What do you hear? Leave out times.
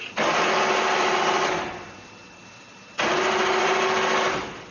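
Pneumatic radiator tank crimping machine cycling.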